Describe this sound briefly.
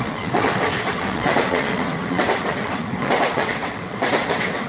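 Passenger coach wheels running over the rail joints at speed, a steady rhythmic clickety-clack over a continuous track rumble, heard from an open coach doorway.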